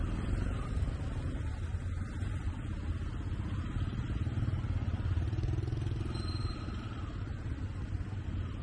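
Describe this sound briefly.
Street traffic heard from within it while moving: motorcycle and auto-rickshaw engines running close by, a steady low rumble.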